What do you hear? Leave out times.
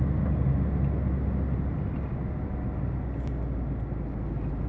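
Car engine and tyre noise heard from inside the cabin while driving.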